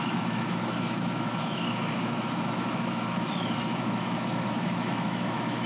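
Steady low background rumble, with short, high, downward-gliding chirps repeating every second or so.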